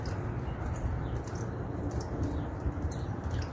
Sound effects > Natural elements and explosions
A suburban atmosphere after the rain with CU of drips from roof to dirt.